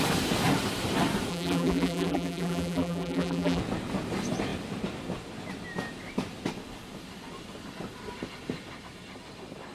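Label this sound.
steam locomotive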